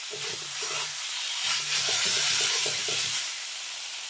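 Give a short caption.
Spatula stirring and scraping bathua greens in a metal kadai while they sizzle in oil.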